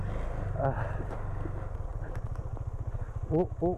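Motorcycle engine running under throttle on a rough road, a steady rapid firing beat throughout. Near the end a rider's voice starts a shaky, repeated "o-o-o".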